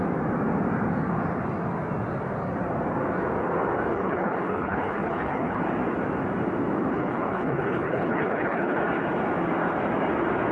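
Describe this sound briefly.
Boeing 767-300 airliner on final approach, its twin jet engines making a steady rushing noise that grows gradually louder and brighter as the plane comes closer.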